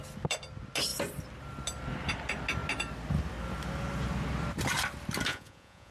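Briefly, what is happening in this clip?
Sharp metal clinks and clanks of a steel jack handle working an old bottle jack to lower a van, some with a short metallic ring.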